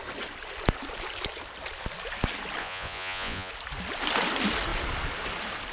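Sea water lapping and washing around rocks at the shoreline, with a louder wash about four seconds in. Scattered sharp clicks and knocks through the first half.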